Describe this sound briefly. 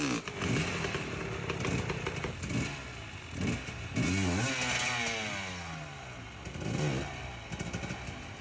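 Several enduro dirt-bike engines running.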